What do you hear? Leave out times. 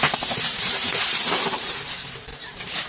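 Plastic courier mailer bags and a bubble-wrapped parcel rustling and crinkling as they are handled, with irregular crackles.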